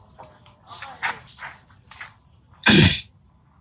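Baby long-tailed macaque giving several short, high-pitched squeaking cries. Just before the end comes one sudden, loud, short noisy burst.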